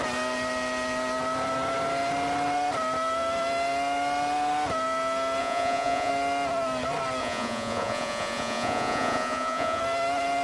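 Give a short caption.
2005 Minardi Formula One car's 3-litre Cosworth V10, heard onboard at full throttle.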